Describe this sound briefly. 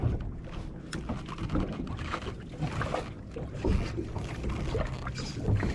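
Wind buffeting the microphone and choppy water slapping against a small boat's hull, with scattered clicks and knocks from handling fishing rods and tackle.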